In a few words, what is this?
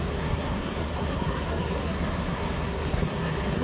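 bulldozer engine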